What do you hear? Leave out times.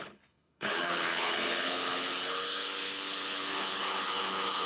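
Electric power tool motor running.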